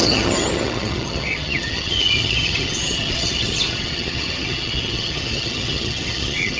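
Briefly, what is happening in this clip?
A low rumble.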